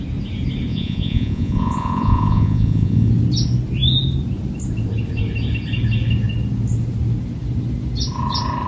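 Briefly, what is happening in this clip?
Small songbirds chirping and singing, many short quick falling notes throughout.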